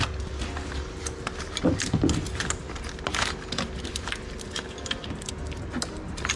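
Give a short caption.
Scattered metallic clicks and clinks of hand tools and fasteners being worked loose by hand in an engine bay, over a low steady hum.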